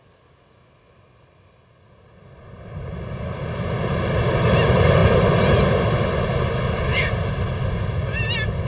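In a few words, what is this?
ocean surf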